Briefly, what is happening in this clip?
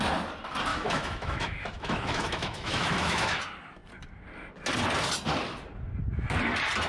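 Scrap sheet-metal appliances being handled on a trailer: repeated, irregular bursts of metal scraping and clattering.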